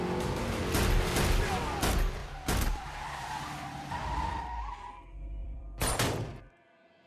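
Car engine running hard and tires skidding, with a squeal that rises in pitch through the middle and a few sharp bangs. About a second before the end the sound drops away almost to silence.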